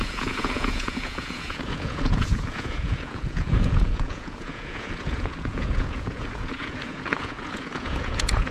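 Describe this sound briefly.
Mountain bike being ridden over a dirt and rocky trail: tyres crunching on gravel and the bike rattling, with wind buffeting the camera microphone.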